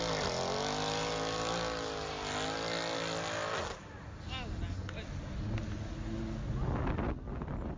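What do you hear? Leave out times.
Mercedes-AMG C63's V8 held at high revs during a smoky burnout, its pitch sagging and climbing again.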